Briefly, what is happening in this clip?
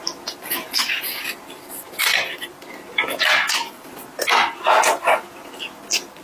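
Close-miked eating: scattered crisp bites and chewing of a flaky tart pastry.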